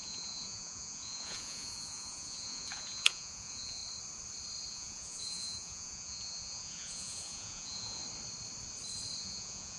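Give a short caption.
Chorus of crickets and other insects: a faint, steady high trill that pulses evenly.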